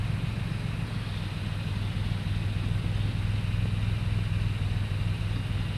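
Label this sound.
tractor engine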